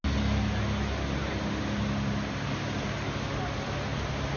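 Steady rush of whitewater from a river-park standing wave, starting abruptly about a quarter second in, with a low steady hum beneath it.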